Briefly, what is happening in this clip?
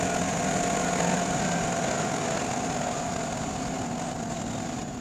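Chevy Silverado pickup engine idling just after a cold start, steady with a thin high whine, slowly getting quieter.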